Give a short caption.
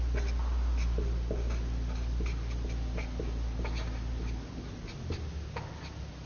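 Marker pen writing on a sheet of paper: short strokes at an uneven pace as the letters of an equation go down.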